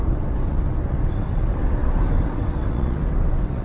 Tyrševa ulica, Gregorčičeva ulica, Maribor, Slovenia - corners for one minute
one minute for this corner - tyrševa ulica and gregorčičeva ulica